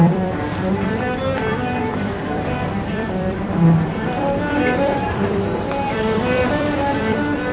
neoscenes: viola player in front of Coles